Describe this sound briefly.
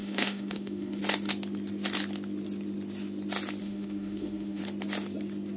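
A 3x3 Rubik's cube being twisted to scramble it.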